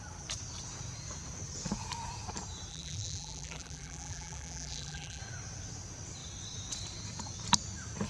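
Steady high-pitched insect drone with a low rumble beneath it, broken by a few sharp taps, the loudest about seven and a half seconds in.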